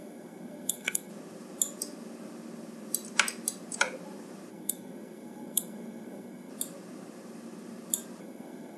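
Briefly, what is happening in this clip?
Irregular clicks of a computer mouse, some in quick pairs and a few heavier, over a faint steady low hum.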